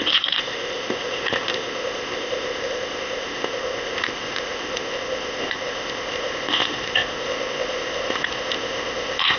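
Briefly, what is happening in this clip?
Underwater recording from a camera hanging on a fishing line.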